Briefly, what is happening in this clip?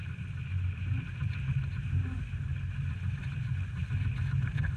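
Wind buffeting the microphone and water rushing past the hull of a small trimaran sailing fast, with gusty surges in loudness. A steady high whine sits over the rumble.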